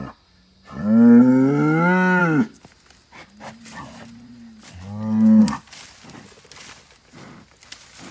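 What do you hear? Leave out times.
Angry young Angus bull bellowing.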